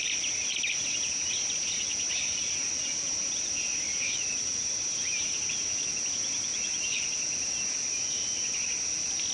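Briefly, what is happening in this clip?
Steady high-pitched insect chorus, like crickets, with many short bird chirps and calls scattered throughout.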